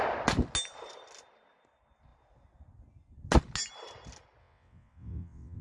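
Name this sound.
rifle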